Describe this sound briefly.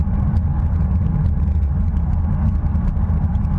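Wind buffeting the microphone of a bicycle-mounted action camera while riding at race speed: a steady low rumble that never lets up.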